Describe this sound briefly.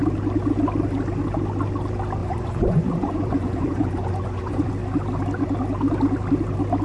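Fish tank bubbler: air bubbles rising and bursting in aquarium water in a continuous, steady burble over a low hum.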